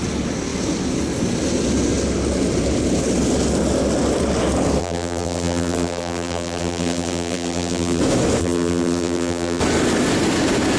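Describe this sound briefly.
Engine noise: a steady low hum.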